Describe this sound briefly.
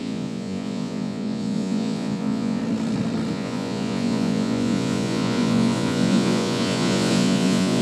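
M1A1 Abrams tank driving toward and past, its gas turbine engine whining over the noise of its tracks.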